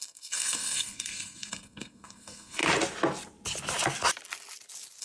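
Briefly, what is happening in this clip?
Crinkling and tearing of the white protective wrap around a boxed gimbal as hands pull at it. It comes in irregular bursts.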